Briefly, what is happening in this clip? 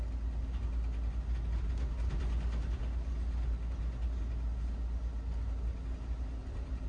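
Autosan Sancity M12LF city bus under way, heard from inside near the driver: a steady low engine and drivetrain rumble with road noise from the wet road.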